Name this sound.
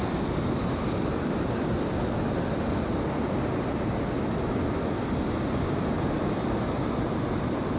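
surf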